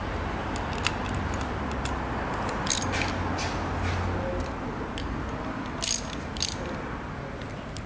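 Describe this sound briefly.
Click-type torque wrench with a hex bit tightening the backing-plate screws on an oil pump. Light ratcheting ticks.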